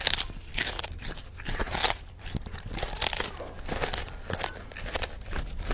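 A cat chewing a small whole fish: a run of wet crunching bites, about two a second, as its teeth break through the fish.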